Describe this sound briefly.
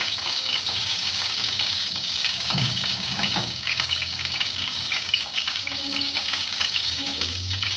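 Chicken feet and meat frying in a pan with a steady sizzle.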